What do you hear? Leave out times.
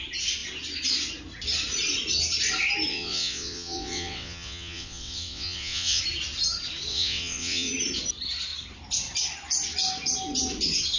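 Birds chirping without a break, many short overlapping chirps, with now and then a few shorter, lower calls.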